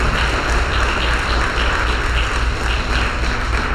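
Church congregation applauding, many hands clapping steadily together.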